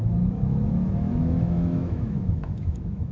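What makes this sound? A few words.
car engine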